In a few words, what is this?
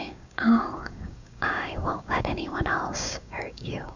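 whispering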